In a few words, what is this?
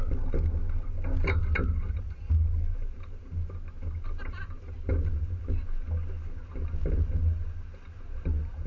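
air horn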